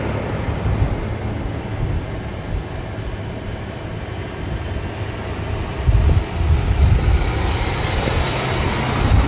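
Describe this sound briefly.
Diesel semi truck pulling an aluminium end-dump trailer driving past close by.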